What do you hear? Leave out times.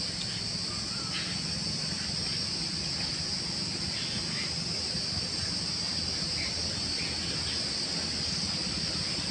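Steady high-pitched chorus of insects, unbroken throughout, with a low steady background hum. A few brief chirps stand out here and there.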